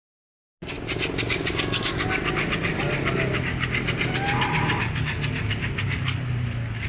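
Steady low hum of a running engine with a fast, even ticking over it, and a faint short call about five seconds in; the sound drops out briefly at the very start.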